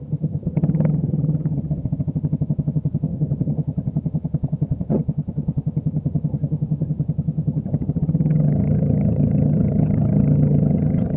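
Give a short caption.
Scooter engine running at low revs with a rapid, even pulsing beat.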